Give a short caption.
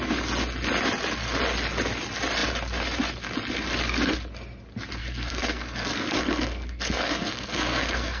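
Thin plastic bag crinkling as it is pulled and worked out of the opening of an epoxy-coated gourd, in short irregular crackles.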